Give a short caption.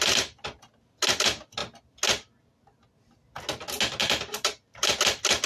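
Electric typewriter being typed on.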